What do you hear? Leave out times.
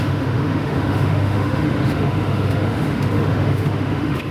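Kitchen extractor fan running with a steady low hum, with scattered faint ticks and crackles over it.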